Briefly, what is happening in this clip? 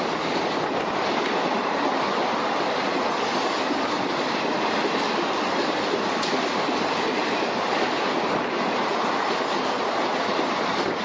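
Battery-operated Centy toy trains running on plastic track, a steady clattering whir of small motors and wheels that holds unchanged throughout.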